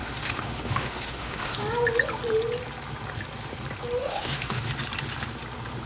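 A pot of beef bone broth bubbling at a boil, with many small scattered pops.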